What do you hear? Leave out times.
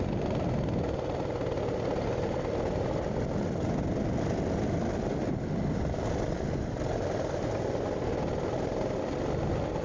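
Go-kart engine running steadily as the kart drives round the track, heard from on board.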